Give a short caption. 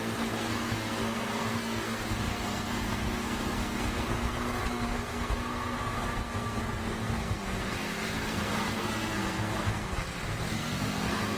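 Quad bike (ATV) engine running while riding on a dirt track, its pitch rising and falling as the throttle is opened and eased off.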